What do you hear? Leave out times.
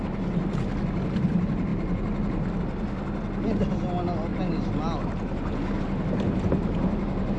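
Steady wind and sea noise around a small fishing skiff on open ocean, with a constant low hum underneath.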